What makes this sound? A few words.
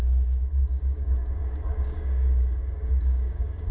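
car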